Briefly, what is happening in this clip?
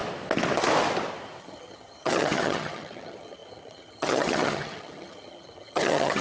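Wolff 'Fire Surfer' 21-shot firework cake firing.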